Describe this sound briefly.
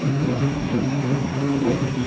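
JCB backhoe loader's diesel engine running steadily, a constant low hum.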